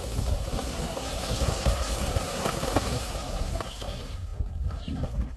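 Plastic tarpaulin rustling and crinkling as it is pulled and spread over the ground, over a steady low wind rumble on the microphone. The rustling thins out about four seconds in. Sheep bleat faintly in the background.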